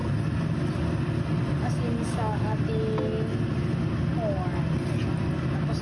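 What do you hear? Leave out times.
A steady low drone.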